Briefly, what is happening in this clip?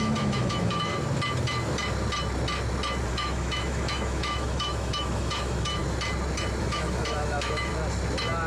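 Cargo ship's deck crane machinery running steadily, a loud hiss with a constant tone and fast, even pulsing.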